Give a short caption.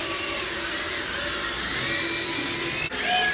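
Electric motors of RC drift cars whining, their pitch rising and falling over and over as the cars speed up and ease off through the corners, over a steady high hiss.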